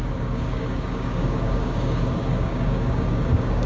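Steady low background hum with a faint hiss, and one soft click about three and a half seconds in.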